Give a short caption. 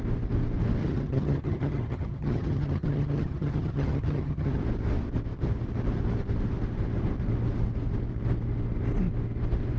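Italika DS 150 scooter's single-cylinder engine running steadily near full throttle at its top speed on the highway.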